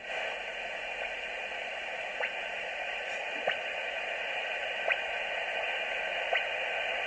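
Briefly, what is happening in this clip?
Kenwood TS-530S HF transceiver's receiver giving out band noise and static from its speaker with no station heard, on the 20-metre (14 MHz) band through a poor indoor antenna.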